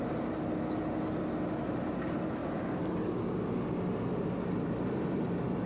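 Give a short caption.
JCB 3DX backhoe loader's diesel engine running steadily under load while the backhoe digs, its pitch shifting slightly as the hydraulics work.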